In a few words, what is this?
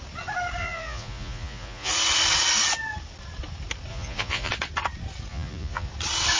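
cordless drill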